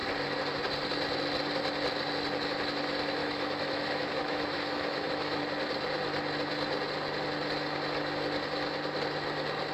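Electric mixer grinder running steadily at full speed, its motor whining with a steady hum as it wet-grinds soaked chana dal, urad dal and sprouted pulses into batter.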